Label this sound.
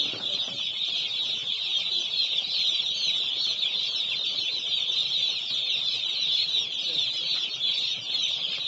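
chicks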